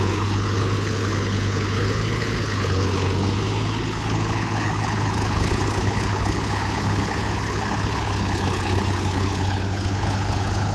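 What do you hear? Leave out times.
Tractor diesel engines running hard in deep paddy mud, as a Mahindra Arjun Novo 605 DI drives through and pushes a stuck Indo Farm tractor. The steady engine note breaks off briefly a few times.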